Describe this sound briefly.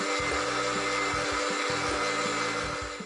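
Electric hand mixer running steadily, its beaters whisking eggs and powdered sugar into a batter.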